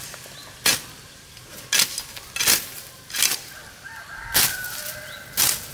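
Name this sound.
machete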